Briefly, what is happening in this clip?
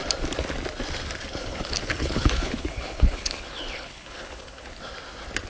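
Mountain bike running down a bumpy dirt-and-leaf forest trail: tyre noise and a constant rattle of the bike over roots and rocks, broken by several sharper knocks.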